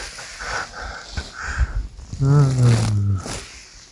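A man's short wordless vocal sound, like a drawn-out hum, lasting about a second a little past the middle, over soft rustling and breath noise.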